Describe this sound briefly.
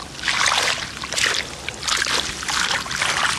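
Bare feet and hands wading and groping through shallow muddy water.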